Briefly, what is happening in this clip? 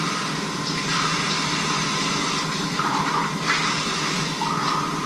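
A few knocks of kitchenware.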